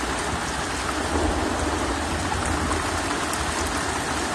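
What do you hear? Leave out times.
Steady rain falling: a constant hiss with a few low knocks of drops.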